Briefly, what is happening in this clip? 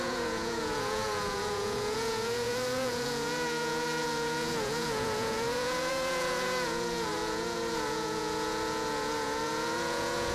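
Brushless motors (Tiger 1806 2300KV) spinning 5x3 propellers on a mini H quadcopter in flight, heard from its onboard camera: a steady whine whose pitch rises and falls with throttle.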